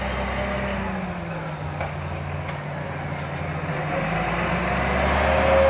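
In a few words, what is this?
tractor engine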